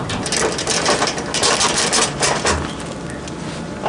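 Hand driver turning sheet-metal screws into a dryer's front bulkhead: a run of small, irregular clicks and scratchy ticks that thin out near the end.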